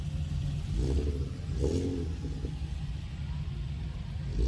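A car's engine and road rumble, steady and low, with short higher-pitched sounds about a second in, two seconds in and near the end.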